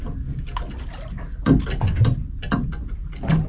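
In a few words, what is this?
water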